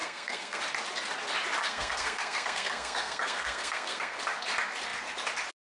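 Audience applauding, with dense hand clapping that cuts off suddenly near the end.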